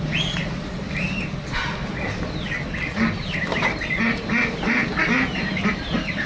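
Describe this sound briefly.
A run of short high-pitched animal calls.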